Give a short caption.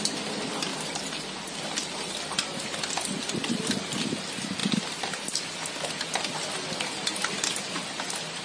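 Steady rain at night, with many close, sharp drop taps pattering on the shrub's leaves. A low rumble swells up a few times under the rain.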